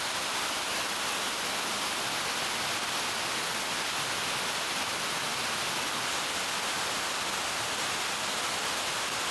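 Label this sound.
stream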